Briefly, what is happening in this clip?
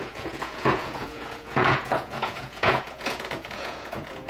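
Irregular sharp knocks and clicks of a Pokémon trading-card box and its packaging being handled and opened, six or seven in all.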